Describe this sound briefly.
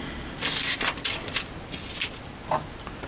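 Scattered plastic clicks and taps from a small hand-held RC car transmitter being handled.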